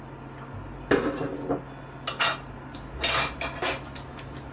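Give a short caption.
Kitchenware clattering.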